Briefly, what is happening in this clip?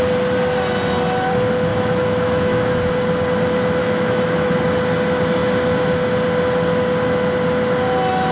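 Engine of a small tracked biomass harvester running steadily with a strong, steady whine while its tipping bin is lowered after dumping a load and the machine moves off.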